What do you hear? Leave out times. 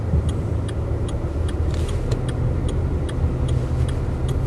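Volkswagen Vento TSI's turbo petrol engine idling at a standstill, heard from inside the cabin as a steady low hum.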